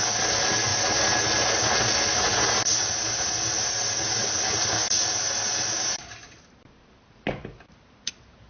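KitchenAid tilt-head stand mixer running steadily, its beater churning butter and egg in a glass bowl, with two sharp clinks partway through. The motor stops about six seconds in, followed by a few short clicks as the mixer head is tilted up.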